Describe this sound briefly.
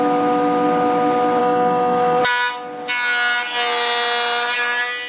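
Jointer running with a steady whine.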